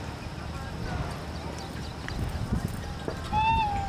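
Short, high-pitched horn blast from an approaching WAP-5 electric locomotive near the end, over steady station background rumble and low thumps.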